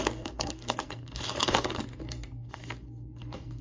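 Foil trading-card pack wrapper of a Panini Chronicles football value pack being torn open and crinkled, dense and loudest in the first two seconds, then dropping to a few soft ticks as the cards are handled.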